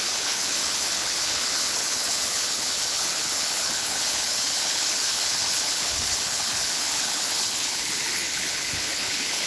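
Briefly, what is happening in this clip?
Waterfall pouring over rocks into a shallow pool: a steady, unbroken rush of falling water, with a few faint low bumps.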